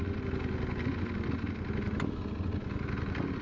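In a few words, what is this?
motorcycle engine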